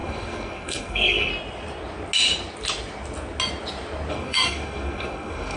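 Metal spoon clinking against a ceramic bowl while scooping up food: a handful of sharp clinks, the two loudest, about two and a half and four and a half seconds in, ringing briefly.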